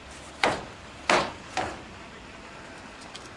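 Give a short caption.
Sharp stamps and strikes of a Xingyiquan practitioner's footwork on wooden deck boards.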